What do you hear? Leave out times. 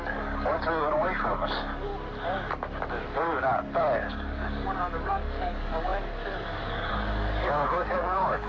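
Men's voices on an old, noisy field audio tape recording, calling out objects in the sky, with a steady low rumble and hiss beneath them.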